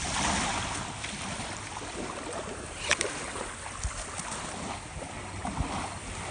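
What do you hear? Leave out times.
Outdoor wind noise with a low rumble on the microphone, and a few faint clicks.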